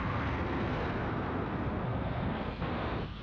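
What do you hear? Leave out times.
Airflow rushing over the camera microphone in paraglider flight, a steady, loud rush that rises and falls in gusts.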